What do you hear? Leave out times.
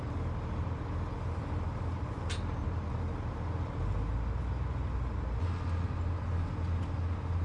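Tractor engine running steadily under way.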